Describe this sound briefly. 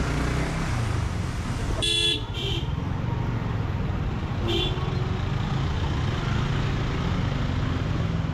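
Steady low rumble of motorcycle and car engines in slow, stop-and-go traffic, with short vehicle horn beeps.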